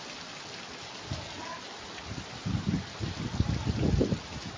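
Heavy rain pouring down in a steady hiss, with low, irregular buffeting of wind on the microphone about two and a half seconds in.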